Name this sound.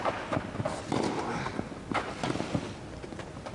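tennis ball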